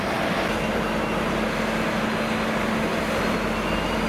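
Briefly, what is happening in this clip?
V/Line N class diesel-electric locomotive running slowly through yard sidings.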